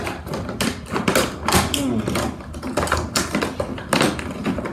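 Toy packaging being forced apart by hand: a quick, irregular run of sharp snaps, clicks and crackles.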